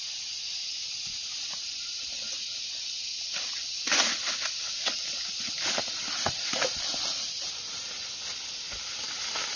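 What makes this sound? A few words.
hiss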